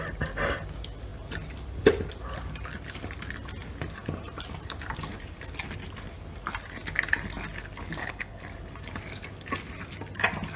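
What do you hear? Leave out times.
German Shepherd chewing and licking a raw steak: faint, scattered wet smacks and clicks of jaws and tongue on the meat.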